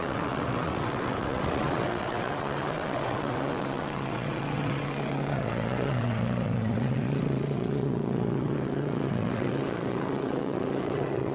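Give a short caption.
Twin turboprop engines of a CASA/IPTN NC-212-200 Aviocar, Garrett TPE331 turboprops, running at high power through the takeoff.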